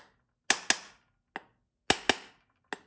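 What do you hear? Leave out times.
Hammer taps on a GM TH400 transmission's oil pump, driving the pump down into the case around its threaded bolts. Sharp taps come in quick bursts of several strikes.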